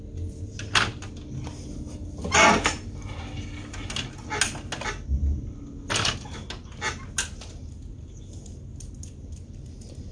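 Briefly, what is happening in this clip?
Scattered clicks and knocks of plastic and metal printer parts being handled and fastened with a screwdriver.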